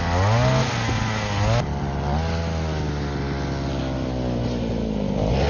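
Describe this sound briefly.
Petrol brush cutter running at high throttle while it cuts grass. Its engine note dips briefly and picks back up several times as the cutting head meets thicker growth.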